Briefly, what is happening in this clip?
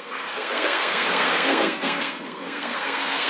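Wet clothes being lifted, rubbed and wrung by hand in a plastic tub of water, with sloshing and splashing in uneven swells.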